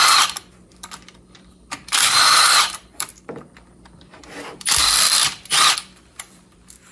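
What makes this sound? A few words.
cordless drill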